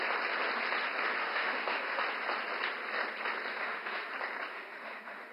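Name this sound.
audience applause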